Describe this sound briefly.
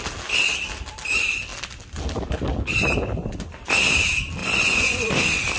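Fireworks going off in the sky.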